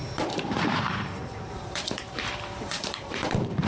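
Several rifle shots crack out at irregular intervals at Tannerite targets. Near the end, one Tannerite target detonates with a sharp bang.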